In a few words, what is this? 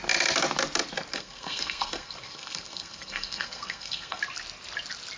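door creak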